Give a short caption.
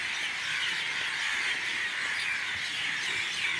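A large flock of birds in the trees chirping all at once: a dense, steady chorus of overlapping calls.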